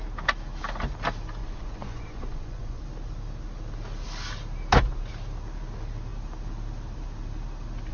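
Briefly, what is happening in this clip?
Acura ZDX's 3.7-litre V6 idling, heard from inside the cabin as a steady low rumble.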